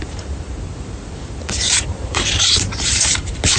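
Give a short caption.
A stack of matte photocards being handled and slid apart between the hands, with faint paper ticks and slides.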